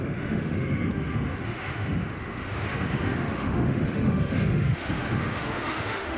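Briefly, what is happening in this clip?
Embraer E175's twin turbofan engines (GE CF34) on landing approach.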